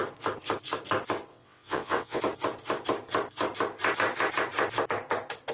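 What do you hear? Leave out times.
Chinese cleaver slicing vegetables on a wooden cutting board: a fast, even run of knife strokes striking the board.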